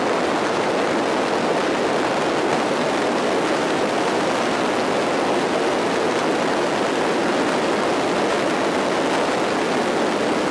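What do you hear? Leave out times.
Steady, loud rush of wind and engine noise at the open jump door of an aircraft in flight.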